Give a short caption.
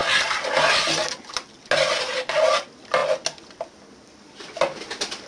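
A metal spoon stirring chicken stock in a stainless steel pressure cooker pot, scraping and clinking against the pot.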